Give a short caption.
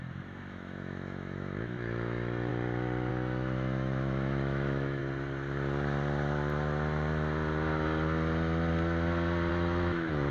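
Honda CBR125R's single-cylinder four-stroke engine through a replica Akrapovic exhaust, heard from on board while riding.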